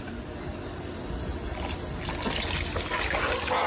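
Water boiling in a pot, then a cornmeal-and-water slurry poured into it from about two seconds in, trickling and splashing, loudest near the end.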